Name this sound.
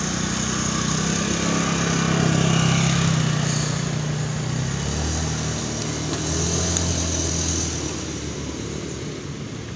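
traffic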